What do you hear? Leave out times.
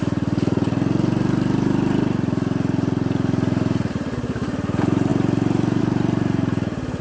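Motorcycle engine running steadily under way on a rough dirt track.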